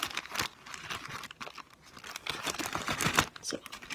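Clear plastic bag crinkling and rustling as it is handled, with irregular crackles and a few sharper snaps.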